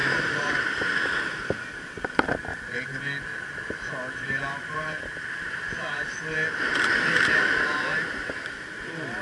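Small ocean waves washing up on a sandy beach, a steady rush that swells about six and a half seconds in, with a sharp click about two and a half seconds in. A voice calls out skimboard tricks.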